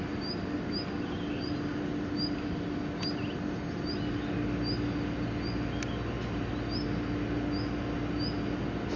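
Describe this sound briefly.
Steady low machinery hum from the shipyard.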